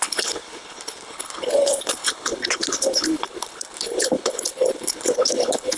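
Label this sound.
footsteps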